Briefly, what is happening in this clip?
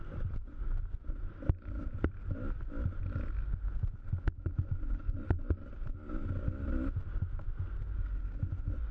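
Dirt bike engine running under load, its revs rising and falling again and again, with frequent sharp knocks and rattles from the rough track.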